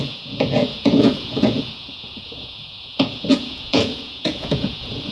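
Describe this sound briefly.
A chef's knife slicing a tomato on a plastic cutting board.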